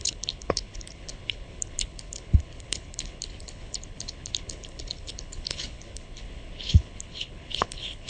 Sound effects > Human sounds and actions
Female masturbating ( wet no vocal )
cum, female, masturbating, orgasm, sexual, woman